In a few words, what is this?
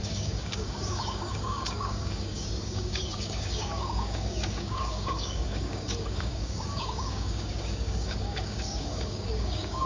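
bird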